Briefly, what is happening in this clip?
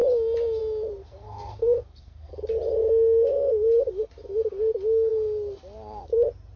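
Puter (Barbary dove) cooing.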